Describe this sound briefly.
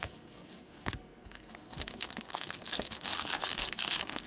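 Foil wrapper of a 2014-15 Upper Deck Masterpieces hockey card pack being torn open and crinkled in gloved hands.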